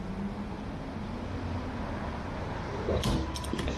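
Gas pump nozzle topping off a fuel tank: a steady faint rush of fuel flowing, then a sharp click and a few lighter clicks from the nozzle a little after three seconds in.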